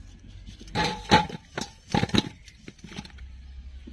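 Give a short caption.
Sugar-crusted pieces of candied winter melon sliding and dropping from an aluminium pan onto a steel plate: two short bursts of clattering and scraping with a slight metallic ring.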